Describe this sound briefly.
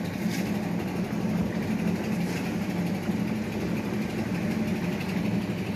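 An engine running steadily at an even pitch, with three faint knocks over it.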